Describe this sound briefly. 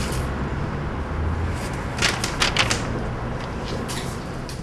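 Papers and objects being handled in a drawer.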